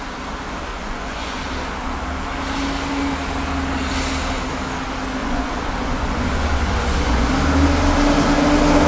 atelierhaus salzamt: offenes atelierfenster, sirenenprobe
10 January 2015, 12:00